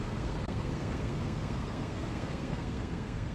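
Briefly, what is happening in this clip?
Small forest waterfall cascading over boulders into a rocky pool: a steady, deep rush of water.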